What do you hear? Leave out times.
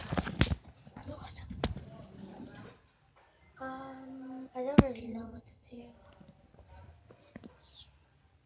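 A child's voice making a few short wordless sounds, between knocks and rubbing of a camera handled close to its microphone.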